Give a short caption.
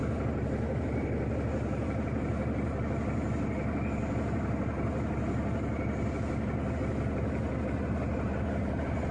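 Mercedes-Benz OM355 straight-six truck diesel idling steadily, being warmed up on a test run before it goes into the truck. With its injection pump and injectors freshly calibrated, it runs smoothly and in time.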